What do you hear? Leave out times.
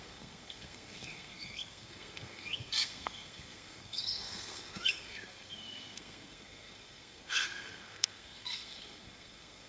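Wild birds calling outdoors.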